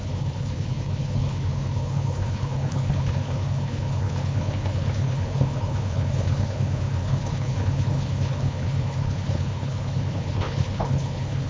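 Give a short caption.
Chicken and red pepper fajita filling sizzling in a frying pan, over a steady low hum.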